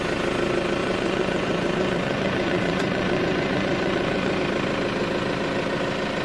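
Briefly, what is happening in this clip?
Tractor engine running steadily, heard from inside the cab.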